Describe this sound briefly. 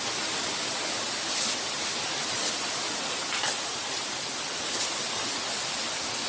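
Waterfall rushing steadily.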